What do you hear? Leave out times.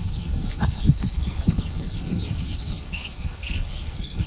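Open-field ambience: a low, uneven rumble with faint bird chirps and short trills, over a thin, steady high tone.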